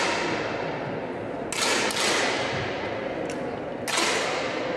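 10 m air pistols firing in a large hall: a shot at the start, two close together just under two seconds in, and another about four seconds in. Each is a sharp crack with a long echo that fades away.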